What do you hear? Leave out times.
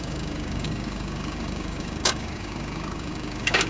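A small boat's outboard motor running steadily.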